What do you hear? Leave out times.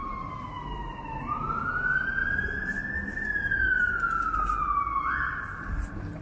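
Emergency vehicle siren wailing.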